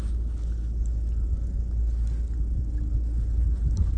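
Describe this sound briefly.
Wind buffeting the microphone in a steady low rumble.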